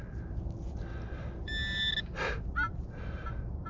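A metal detecting pinpointer gives a short buzzing tone about halfway through as the probe closes on the target in the soil. Bird calls sound faintly afterwards.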